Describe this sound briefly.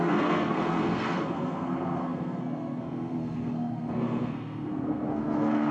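Engines of several small race cars revving hard as a pack races around the track.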